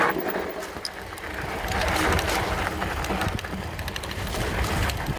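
Mountain bike rolling fast down a dry, loose dirt trail: tyres crunching over soil and grit, with the bike rattling over bumps. The noise stops abruptly near the end.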